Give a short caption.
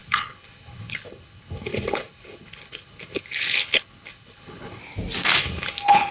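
Candy being chewed and crunched close to the microphone.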